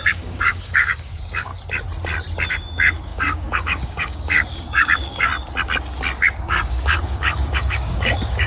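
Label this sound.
duck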